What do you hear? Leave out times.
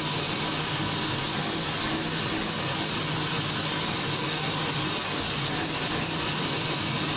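World Dryer push-button hand dryer running its timed cycle.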